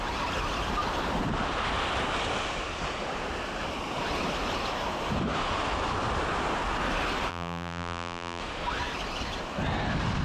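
Small surf washing onto a sandy beach, a steady rushing, with wind buffeting the microphone in gusts about one and a half, five and a half and nine and a half seconds in.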